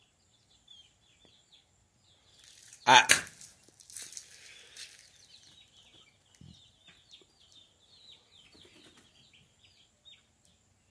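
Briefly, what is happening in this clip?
Young chickens peeping.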